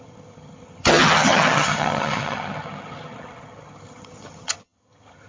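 A single loud rifle shot from a DRD Tactical M762 takedown rifle about a second in, its report dying away slowly over a couple of seconds. A short sharp click follows near the end.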